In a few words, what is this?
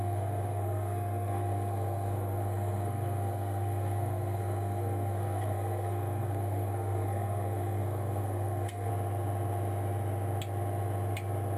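electrical hum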